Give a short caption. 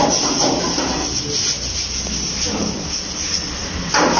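Metal ladle scraping and clattering against a steel frying pan as spaghetti is stirred and tossed, in irregular bursts, over a steady high hiss.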